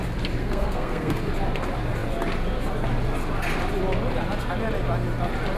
Laoximen Station, Shanghai - Walking through the station
Walking through the station, On the platform waiting for the train, Binaural recording, Zoom H6+ Soundman OKM II
3 December 2013, ~17:00